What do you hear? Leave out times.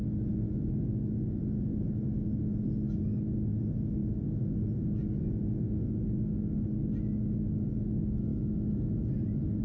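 Airbus A330 cabin noise in flight: the jet engines and rushing air make a steady low drone with a constant hum, unchanging throughout.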